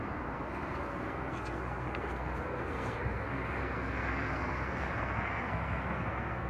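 Steady outdoor background noise, an even hiss-like rumble that swells a little about halfway through, with a couple of faint ticks near the start.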